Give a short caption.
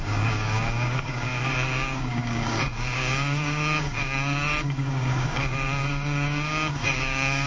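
Racing kart engine heard onboard at full racing revs, rising in pitch along the straights and dropping sharply each time the driver lifts and brakes for a corner, several times over.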